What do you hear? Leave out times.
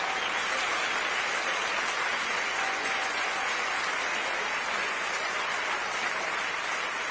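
Large stadium crowd applauding, a dense even patter of clapping that slowly dies down.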